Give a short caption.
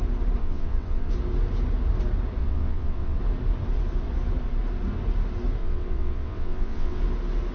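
Electric city tram heard from inside the passenger car while running: a steady low rumble from the wheels and running gear under a faint steady hum, with a few light clicks and rattles.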